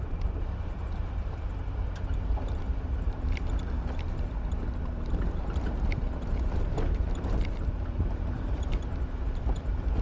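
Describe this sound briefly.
Suzuki SJ413 driving at low speed on a rough dirt trail: its 1.3-litre four-cylinder engine runs steadily under a deep rumble, with many small knocks and rattles as it rolls over the rough surface.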